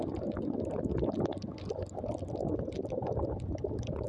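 Rain and wind noise on the microphone of a motorcycle riding through rain over a wet road: a dense, rough, gurgling wash with many small sharp ticks.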